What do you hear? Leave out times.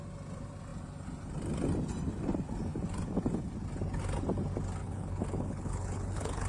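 Diesel engines of a Sonalika DI 750 tractor and a JCB 3DX backhoe loader running together, the tractor working under load as its rear blade drags loose soil.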